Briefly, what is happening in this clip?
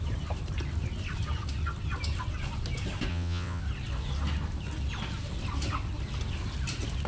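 Chickens clucking: a scattered run of short clucks over a low steady rumble.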